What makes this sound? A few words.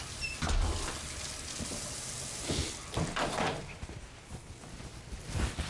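door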